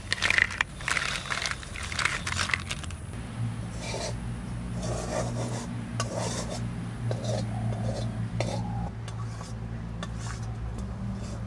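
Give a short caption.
Metal wok scraping and clinking against a clay plate as crab curry is tipped out of it.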